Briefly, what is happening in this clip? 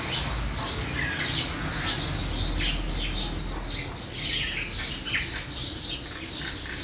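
Nature recording of many birds calling.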